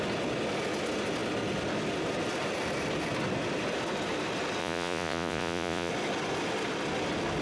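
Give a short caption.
Steady running noise of a moving vehicle, with a faint engine tone underneath.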